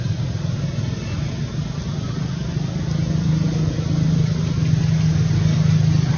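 A low, steady mechanical hum or rumble that grows a little louder about halfway through.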